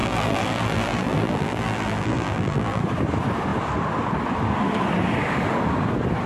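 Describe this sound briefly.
Road traffic on a city street: steady engine and tyre noise.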